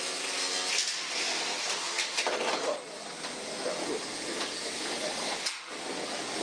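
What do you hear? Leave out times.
Antweight combat robots fighting: small electric motors whirring while the robots repeatedly bang and clatter into each other and against the arena's clear plastic walls, with many sharp impacts.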